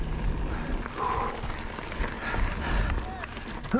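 Wind buffeting the microphone of a chest-mounted action camera over the steady rumble of mountain bike tyres rolling fast on gravel, with faint vocal sounds from the rider about a second in and again a little later.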